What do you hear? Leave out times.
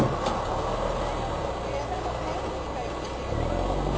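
4x4 pickup engine working under load as the truck crawls over a rutted dirt obstacle, with a few sharp knocks.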